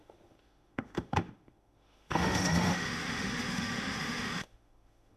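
Electric food chopper with a glass bowl running for about two seconds, its motor whirring steadily as the blades mince garlic cloves, then cutting off abruptly. A few clicks and knocks come before it starts and after it stops.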